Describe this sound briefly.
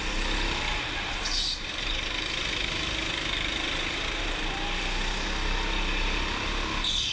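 Go-kart engine heard from on board, its pitch repeatedly rising under acceleration and falling back as the throttle lifts, over steady wind and track noise, with a few sharp knocks.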